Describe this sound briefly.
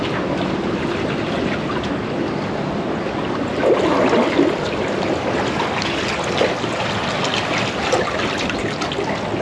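Steady wash and trickle of moving water.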